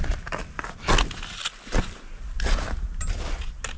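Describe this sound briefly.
A hiker's footsteps crunching in an irregular rhythm on the mountain trail.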